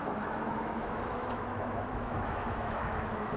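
ANIIOKI A8 Pro Max electric bike riding along: steady tyre and wind noise with a faint, even hum from the electric motor.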